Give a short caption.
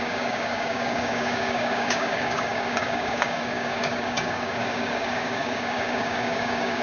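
A chicken and vegetable stir-fry sizzling in a pan on a gas stove, with occasional sharp clicks over a steady hum.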